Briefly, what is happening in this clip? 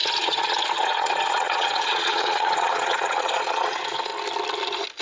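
Thin stream of cooled kahwa poured from a pot into a green plastic bottle, running steadily into the bottle as it fills.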